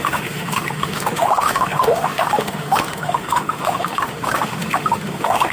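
Shallow river water trickling and gurgling over stones, with many small irregular plops and bubbling sounds, a little louder about one and a half seconds in.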